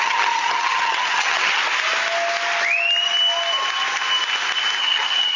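Audience applauding loudly, with several long held high tones over the clapping. The highest of them comes in about two and a half seconds in.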